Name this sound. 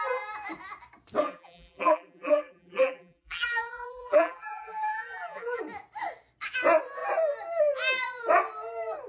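dog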